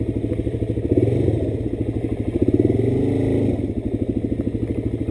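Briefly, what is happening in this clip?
Single-cylinder supermoto engine running on trail: it chugs at low revs with a clear pulsing beat.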